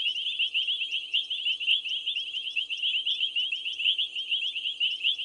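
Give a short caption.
Dense night chorus of many small callers at a waterside, countless rapid high-pitched chirps overlapping into one steady shrill wall.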